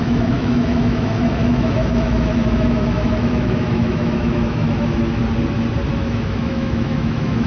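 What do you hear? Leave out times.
Seoul Subway Line 4 electric train pulling into the station and slowing down: a steady rumble of wheels on rails, with the motor whine falling slowly in pitch as it slows.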